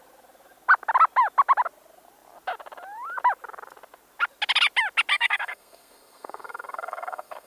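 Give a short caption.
Leach's storm petrels, two birds calling close up in a burrow. Short bursts of rapid stuttering chatter alternate with long, steady churring purrs that rise in pitch as they begin.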